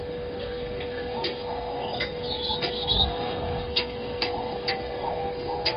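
Waterhole ambience under a steady electrical hum: sharp clicks every half second or so and a brief burst of high bird-like chirps about two and a half seconds in.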